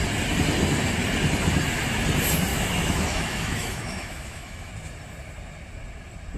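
Egyptian National Railways passenger train's coaches rolling past on the rails, a steady wheel-on-rail noise that fades away from about four seconds in as the last coach moves off.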